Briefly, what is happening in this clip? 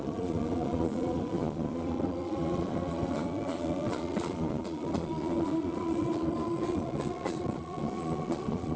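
Electric multiple-unit local train heard from its open doorway as it gathers speed: the traction motors whine in several tones that climb slowly and steadily in pitch. Under the whine, the wheels rattle and clack over the rails.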